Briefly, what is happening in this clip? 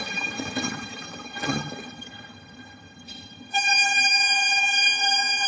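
Rock blast in a construction pit.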